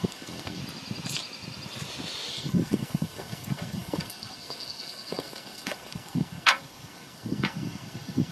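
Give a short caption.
Soft footsteps on paving stones and faint handling knocks, irregular and quiet, with two short high trills in the background.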